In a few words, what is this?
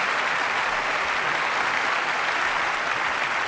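applause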